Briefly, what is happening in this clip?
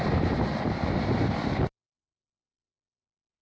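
Air-conditioning condenser fan running, a steady rush of air blowing up through the top grille with wind buffeting the microphone.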